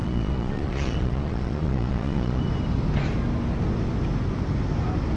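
Street traffic ambience: a steady low rumble of passing vehicles, with a couple of faint brief sounds about one and three seconds in.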